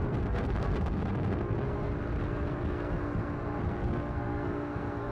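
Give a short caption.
A 150 hp motorboat engine running steadily at cruising speed, with water rushing along the hull and wind buffeting the microphone.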